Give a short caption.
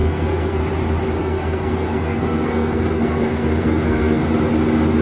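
Scotchman SH-1016 10″ x 16″ manual swing-head band saw switched on and running.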